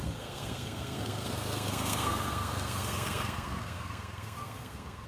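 A motor vehicle's engine running on the move, a steady low drone that grows a little louder about two seconds in and eases off toward the end.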